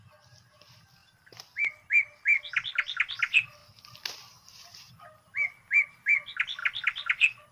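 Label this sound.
bird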